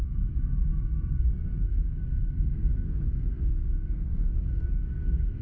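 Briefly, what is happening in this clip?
Boeing 737-800 cabin noise with the engines running: a steady, loud low rumble with a faint, even whine above it.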